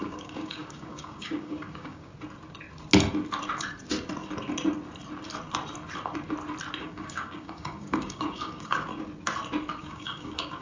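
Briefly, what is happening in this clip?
Wet chalk being bitten and chewed close to the microphone: soft wet crunching and crackling with many small mouth clicks.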